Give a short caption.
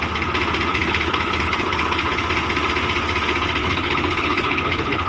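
Swaraj 855 tractor's three-cylinder diesel engine starting: a short crank.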